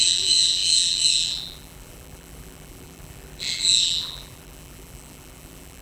1395 Grantham Dr - Room sound
During the day it's mostly the sounds of the ac occasionally turning on and off, and a car can be heard more frequently during the weekdays, the noises of the birds drown out the silence in the mornings and afternoons.
Illinois, United States, 13 October, 10:17